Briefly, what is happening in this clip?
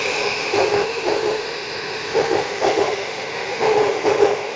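JR East E235 series Yamanote Line train pulling out of the platform: its electric traction motors whine, rising in pitch as it accelerates.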